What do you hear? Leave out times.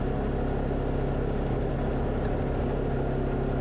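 Tracker Off Road 700 ATV engine running at a steady speed along a dirt trail, with one brief knock late on.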